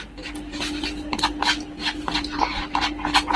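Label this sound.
spoon scraping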